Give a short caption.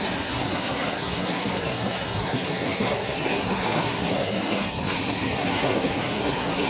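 Fast-flowing floodwater rushing in a steady, unbroken noise.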